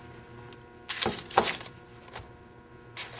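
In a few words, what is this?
aluminium foil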